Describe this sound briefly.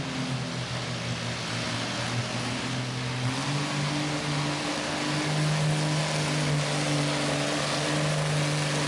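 1959 Farmall 560 pulling tractor's engine under load as it pulls the weight-transfer sled.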